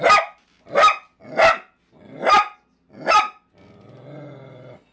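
Small dog barking sharply five times in play, then letting out a low growl for about a second.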